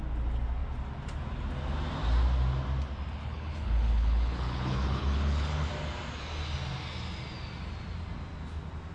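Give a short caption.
Handling clicks and rattles.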